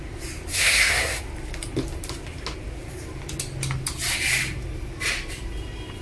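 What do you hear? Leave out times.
Handling sounds from a screwdriver working inside an opened corded impact drill's plastic housing: scattered light clicks and taps of metal on plastic and parts.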